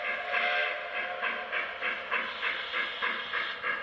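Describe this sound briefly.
Steam sounds from a Lionel Legacy-equipped 2-truck Shay model locomotive.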